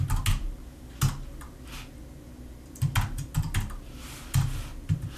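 Typing on a computer keyboard: an irregular run of keystrokes, with a short pause about halfway through.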